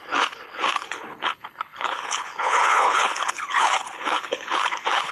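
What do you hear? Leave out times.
Crunching and chewing of a block of reshaped ice coated in matcha powder as it is bitten and chewed.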